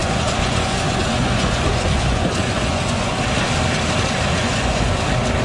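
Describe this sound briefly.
Concord concrete line pump's engine running steadily under load while it pushes concrete through the hose into a drilled pier hole.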